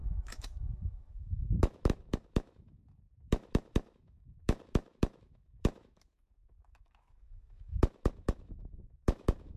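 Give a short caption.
Semi-automatic gunfire from several AR-15 rifles and a pistol.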